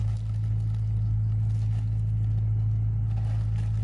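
A loud, steady low hum like a motor running, with faint rustling and crunching over it.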